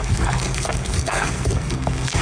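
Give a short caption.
Bubble wrap and plastic-wrapped tubs rustling and crinkling as they are handled in a cardboard box, with scattered soft crackles and a few light knocks.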